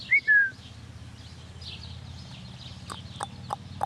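Small birds chirping in the background, with one louder short whistle that falls in pitch about half a second in. A few sharp clicks come near the end.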